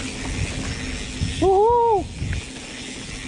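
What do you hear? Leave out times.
Mountain bikes riding a dirt trail: an uneven low rumble of wind and tyres on the microphone, with a faint steady hum.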